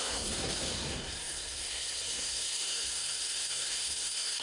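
Steady hiss of compressed air at a semi-trailer tire being inflated to seat its bead. There is a brief low rumble about half a second in, the hiss gets a little louder about two and a half seconds in, and there are two sharp clicks near the end.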